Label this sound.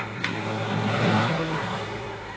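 vehicle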